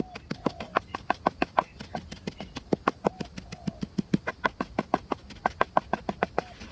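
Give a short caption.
Wooden pestle pounding chilies and garlic in a mortar.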